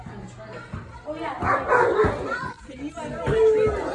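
Children calling out as they play, with a dog barking.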